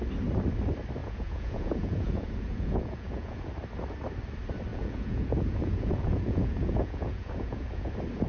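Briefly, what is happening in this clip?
Wind buffeting the microphone over the rumble of a vehicle driving at road speed, swelling and easing unevenly.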